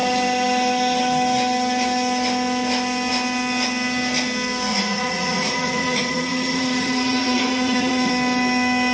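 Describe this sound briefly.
CNC router spindle running at a steady high whine while its cutter grooves an MDF sheet, with the rasp of the bit through the board.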